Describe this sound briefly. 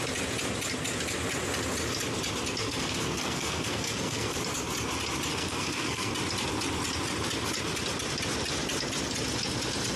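Stationary diesel engine driving a belt-driven groundnut thresher, running steadily. Its rapid, even knocking is mixed with the hiss and rattle of the threshing machine.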